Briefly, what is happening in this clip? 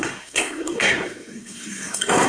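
Close-up mouth sounds of eating seafood boil with the fingers: chewing, lip-smacking and wet clicks.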